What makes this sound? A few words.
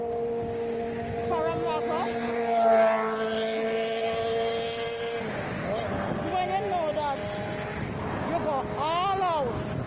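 bird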